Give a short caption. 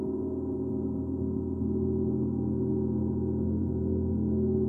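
Gong played continuously: a sustained wash of many overlapping low tones with no separate strikes standing out, swelling and easing in slow waves.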